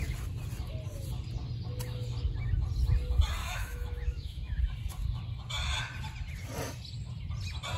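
Backyard hens clucking, with several loud calls a second or two apart from about three and a half seconds in: the cackle of a hen laying an egg.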